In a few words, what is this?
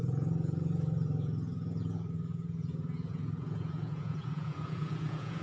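vehicle engine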